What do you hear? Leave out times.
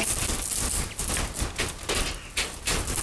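Close rustling and scattered light clicks from hands moving against clothing and a chunky metal chain necklace.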